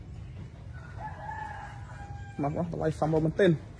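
A rooster crowing: one long, slightly wavering call beginning about a second in and lasting about a second and a half. It is followed by a man's voice, louder, near the end.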